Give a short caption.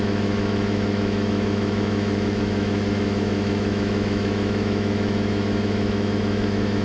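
Paramotor engine and propeller running at a steady cruise throttle in flight, a loud, even drone that holds one pitch throughout.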